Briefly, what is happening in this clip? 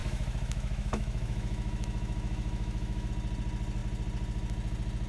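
Sailboat's engine idling with a steady, even low beat.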